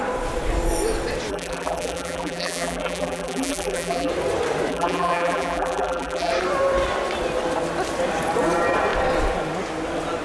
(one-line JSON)
{"title": "Cattle at devon County Show", "date": "2003-05-30 11:06:00", "latitude": "50.71", "longitude": "-3.44", "altitude": "18", "timezone": "Europe/London"}